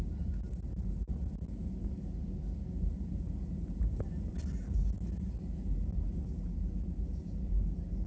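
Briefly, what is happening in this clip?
Airbus A320 cabin noise heard from a rear window seat: a steady low rumble of the engines and airframe as the plane moves on the ground.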